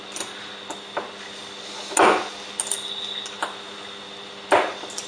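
Small metal parts and tools handled on a desk: two sharp knocks about two seconds apart, with a few light clicks between.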